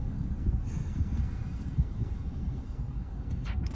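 Steady low rumble inside a car's cabin, with a few short clicks near the end.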